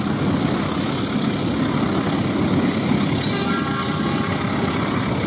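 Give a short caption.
Diesel locomotive of a freight train approaching and passing.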